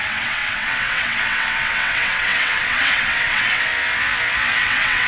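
Rally car heard from inside the cabin at speed on a snowy gravel stage: the engine pulling steadily under the hiss of tyres on snow, gradually getting louder, with a short thump about three seconds in.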